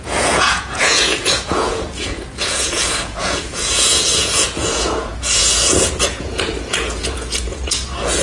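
Close-miked eating of boiled meat: meat tearing off the bone, with wet biting, chewing and sucking in a string of short swishes and smacks. The disposable plastic gloves rustle and rub as the meat is pulled apart.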